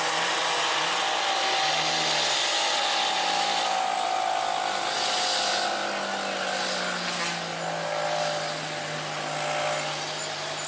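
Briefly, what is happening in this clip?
Heavy cargo truck's diesel engine labouring up a steep climb. The engine note rises and falls as it pulls and shifts.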